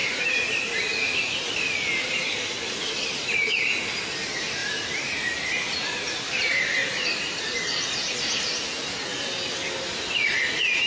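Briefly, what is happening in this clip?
Several birds calling, with many short overlapping chirps and whistles and now and then a louder call, over a steady background hiss.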